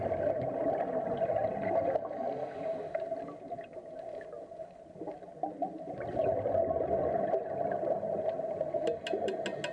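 Scuba exhaust bubbles from a diver's regulator, heard underwater through a camera housing. They swell with two exhalations, one at the start and one about two-thirds of the way through, and a quick run of sharp clicks comes near the end.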